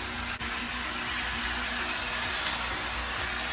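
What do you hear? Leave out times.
Chunks of beef searing in a frying pan: a steady sizzle as they are turned with a spatula, with a couple of faint clicks.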